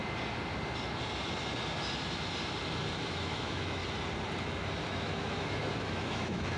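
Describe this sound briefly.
R68A subway train standing at the platform with its doors closed, giving off a steady rumble and hum.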